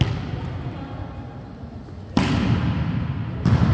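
A volleyball struck hard twice, about a second and a quarter apart, each hit sudden and echoing in a large gym.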